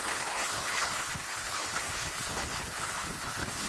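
Steady rushing noise of wind on the microphone and skis sliding over packed snow as the camera skis downhill behind the group.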